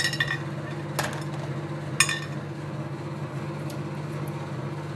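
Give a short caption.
Hard sweets set down on a glass dish.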